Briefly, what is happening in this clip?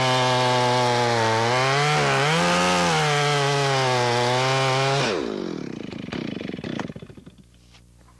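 Chainsaw cutting the back cut of a tree felling.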